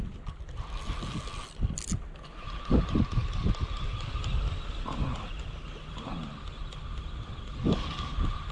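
Wind buffeting the microphone over waves at the shoreline, with a steady thin whine from a spinning fishing reel being wound in after a cast, starting about half a second in. A sharp click comes about one and a half seconds in.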